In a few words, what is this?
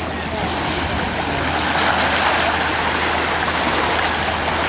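waves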